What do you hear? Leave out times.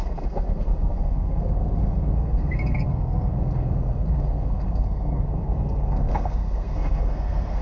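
First-generation Subaru Forester's flat-four engine running rough on only two of its four cylinders after a coil-pack failure, a loud, steady, labouring rumble with almost no power, the car standing in river water.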